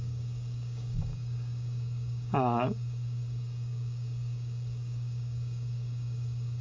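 Steady low electrical mains hum. A short vocal sound comes about two and a half seconds in, and a light knock about a second in.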